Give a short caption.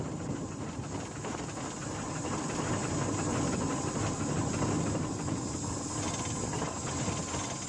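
Steam ploughing engine working its winding drum, hauling a balance plough across the field on a wire rope.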